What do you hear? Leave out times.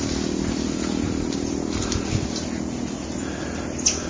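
Outdoor ambience of a steady high insect drone, a few short bird chirps and a low, steady engine hum.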